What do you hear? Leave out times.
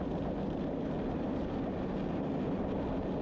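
Train running steadily along the line: a loud, even rumble and rush that does not change.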